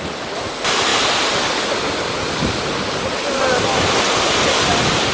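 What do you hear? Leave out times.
Small waves washing on a sandy beach, with wind on the microphone.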